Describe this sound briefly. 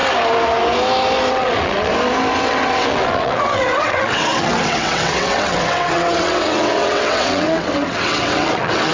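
Pro drift car engines revving hard, their pitch swinging up and down as the throttle is worked, over continuous tire squeal from the sliding tires.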